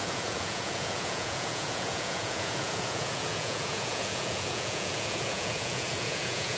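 A rocky mountain stream rushing over stones in small white-water cascades: a steady, even rush of water.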